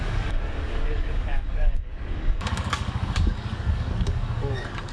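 Low rumble of street traffic, with brief snatches of distant voices and a few sharp clicks around two and a half seconds in. The rumble eases off over the last couple of seconds.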